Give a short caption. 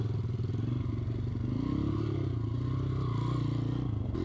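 Dirt bike engine running under load off-road, its revs rising and falling as it is ridden, with two marked swings of the throttle.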